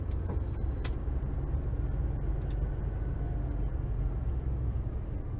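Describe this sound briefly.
Truck engine and road noise heard from inside the cab: a steady low rumble.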